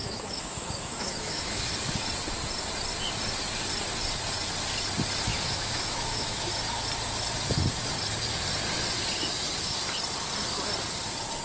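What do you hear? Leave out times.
Insect chorus in the bush.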